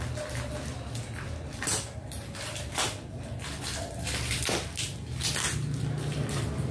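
Scissors cutting into a parcel's plastic wrapping and tape, with crinkling of the plastic and a few sharp snips and crackles.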